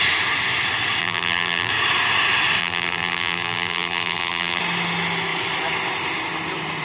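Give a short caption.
Twin-engine jet airliner passing.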